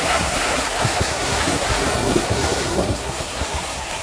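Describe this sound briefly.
Wind buffeting the microphone in uneven low rumbles over a steady rushing hiss.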